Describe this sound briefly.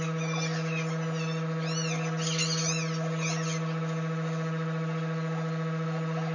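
A steady low hum with evenly spaced overtones, unchanging throughout.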